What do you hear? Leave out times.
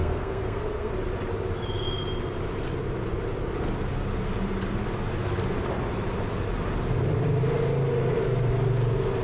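City street traffic: a motor vehicle's engine running close by.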